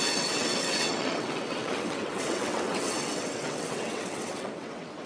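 Freight train rolling along: a steady noise of the wagons on the track, with a high metallic squeal from the wheels on the rails. The sound fades away over the last second.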